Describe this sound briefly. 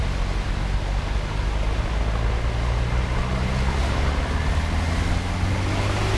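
A 4x4's engine pulls through deep flood water while water rushes and sprays around the body.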